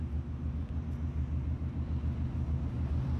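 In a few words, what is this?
car exhaust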